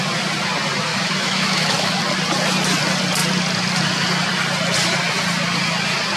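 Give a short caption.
Steady outdoor background noise of distant road traffic.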